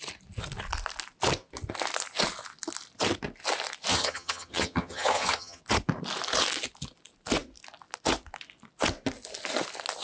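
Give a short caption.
Hands kneading, pressing and poking glittery slime: sticky squelches and rapid runs of crackling pops and clicks as air pockets in the slime burst, with two short pauses.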